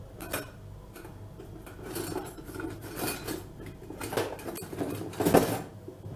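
Kitchen utensils and dishes clinking and clattering: several separate knocks and clinks, the loudest near the end.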